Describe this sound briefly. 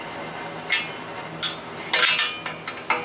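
A 19 mm ratcheting wrench clicking and clinking on steel anchor-bolt nuts as they are tightened down. It gives a handful of short, sharp metallic clinks at irregular intervals.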